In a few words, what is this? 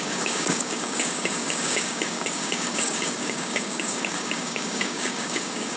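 ticking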